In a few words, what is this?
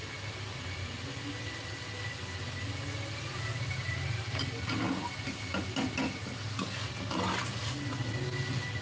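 ladle stirring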